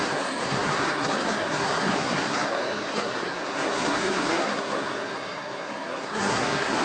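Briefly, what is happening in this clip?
Wind rushing over an FPV model aircraft's onboard camera, with a thin high whine that slowly rises in pitch.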